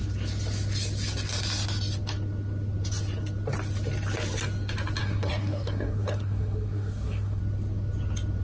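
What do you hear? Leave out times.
LEGO plastic bricks being handled and pressed together by hand: scattered small clicks and rustles, over a steady low hum.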